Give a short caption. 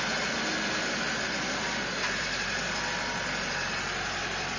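Caterpillar 416C backhoe loader's diesel engine running loud and steady as the machine drives through deep mud, heard close from on board the machine.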